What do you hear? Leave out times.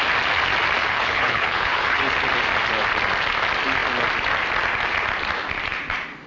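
Studio audience applauding steadily.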